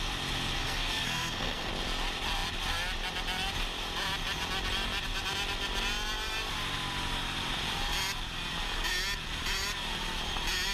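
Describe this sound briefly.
Dirt-bike engines running at speed and revving up and down in pitch as the riders hold wheelies.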